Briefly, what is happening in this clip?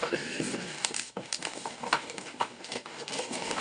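Wrapped trading-card packs crinkling and rustling as they are handled, lifted out of a cardboard box and stacked, with many short sharp crackles and clicks.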